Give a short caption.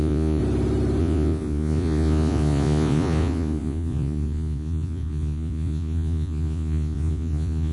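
BMW M88 straight-six in an E28 M5 idling just after its first start.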